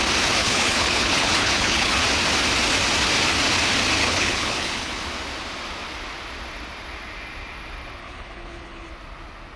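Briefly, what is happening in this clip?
Shinkansen bullet train passing straight through the station at high speed, up to 300 km/h.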